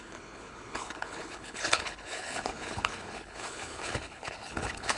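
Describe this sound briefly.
A small cardboard box and its packaging being handled by hand: irregular rustling and crinkling with scattered light clicks and taps as an accessory is taken out and turned over.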